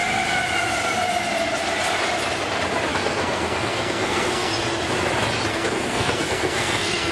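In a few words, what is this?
freight train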